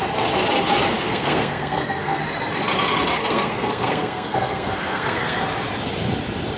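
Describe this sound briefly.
Electric street tram passing close by at low speed, its steel wheels running loudly along the street rails.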